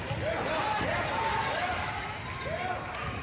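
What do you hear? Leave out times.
Basketball game in a large gym: a ball being dribbled on the hardwood court, with players and spectators calling out throughout.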